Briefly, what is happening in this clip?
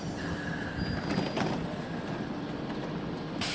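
DUEWAG GT8 Stadtbahn light-rail car braking to a stop, its traction motor whine falling in pitch. It stands with a steady hum and a few clicks and short hisses.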